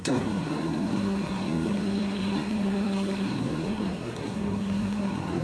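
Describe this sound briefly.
Metal lathe running steadily with a pulsing hum while a knurling tool rolls a coarse diamond knurl into a ductile iron workpiece. A few sharp clicks and two brief dips break the hum.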